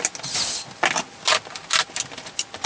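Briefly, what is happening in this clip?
Workbench handling noises: scattered taps, knocks and metallic clinks of clamps and tools being picked up, set down and tightened on wooden edge strips, with brief scraping sounds.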